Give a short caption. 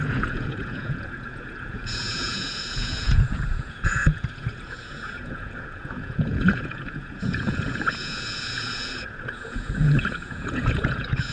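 Scuba diver breathing through a regulator underwater.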